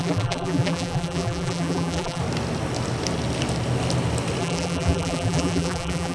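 Model railway train running over the pointwork: a steady low hum under a crackly rush, with irregular light clicks as the wheels cross rail joints and turnouts.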